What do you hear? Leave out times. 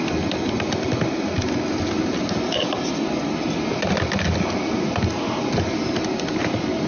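Plastic LEGO pieces clicking and tapping as they are handled and pressed onto a model locomotive's body: irregular sharp clicks.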